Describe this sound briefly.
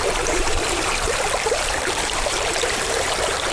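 A shallow trout stream running over a rocky riffle.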